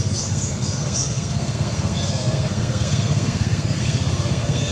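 A steady low rumble under birds chirping: high chirps in the first second, then fainter repeated chirps from about two seconds in.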